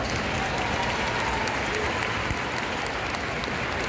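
Large audience applauding steadily, with a few voices calling out among the clapping.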